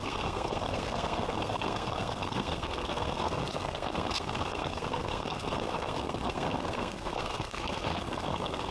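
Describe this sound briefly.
Titus FTM mountain bike riding fast over a forest dirt trail, heard from a camera mounted on the bike: a steady rolling rattle of tyres and frame, with sharp knocks over bumps.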